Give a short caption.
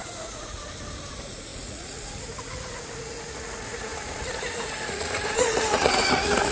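Electric RC hydroplane with a Leopard 4082 1600kv brushless motor running laps near full throttle.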